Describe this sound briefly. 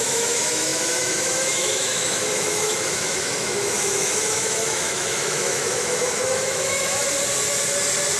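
Several electric go-karts running at once, their motor whines overlapping and gliding up and down in pitch as they speed up and slow down around the track, over a steady hiss.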